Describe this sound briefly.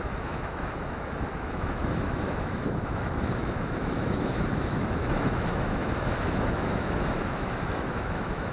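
Steady wind buffeting on an action camera microphone riding low on a moving electric skateboard, mixed with the rumble and hiss of the board's large pneumatic off-road tyres rolling over wet asphalt.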